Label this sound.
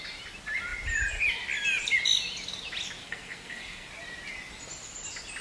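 bird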